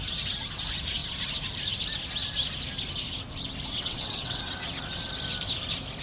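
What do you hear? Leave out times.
Countryside ambience: a dense, continuous high chirping chorus of birds and insects that never lets up.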